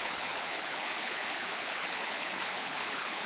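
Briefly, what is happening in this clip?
Shallow rocky creek running fast over stones and small ledges: a steady rushing, splashing sound.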